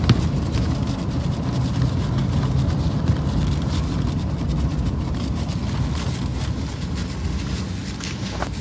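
Steady engine and road noise of a car driving along a road, heard from inside the car.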